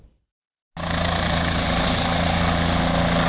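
Helicopter in flight: steady engine and rotor noise with a thin high whine, cutting in abruptly about half a second in after a moment of silence.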